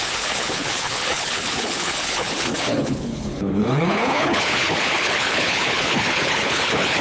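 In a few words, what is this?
car engine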